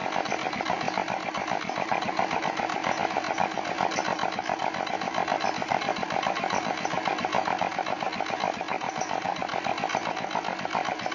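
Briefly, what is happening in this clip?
Freshly overhauled single-cylinder Dongfeng diesel engine running steadily at a fast, even chatter.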